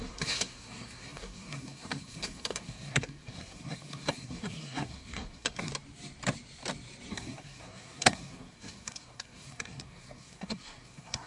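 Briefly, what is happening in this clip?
Hands working plastic dashboard trim inside an empty radio slot of a Fiat: irregular clicks and knocks of plastic over a steady low hum.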